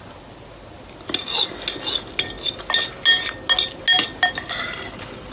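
Metal fork clinking and scraping against a ceramic bowl while scooping macaroni and cheese: a quick, uneven run of sharp clinks that starts about a second in, the loudest one near the end.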